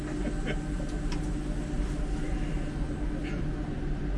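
Düsseldorf Airport SkyTrain, a suspended people-mover, running: a steady low rumble with a constant hum and a few faint ticks.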